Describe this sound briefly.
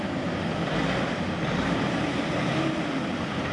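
Semi truck's Caterpillar C15 six-cylinder diesel engine running steadily, with a few short sharp clicks.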